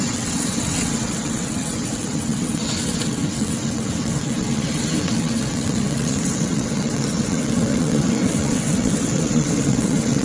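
Steady mechanical whir of an Asmoke AS300 pellet grill's fan running with the grill set to 500 degrees, with a constant hiss over it.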